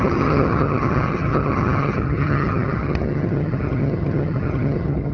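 UTB U650 tractor's diesel engine running as it tows two tipping trailers away, slowly fading as it goes, with wind on the microphone.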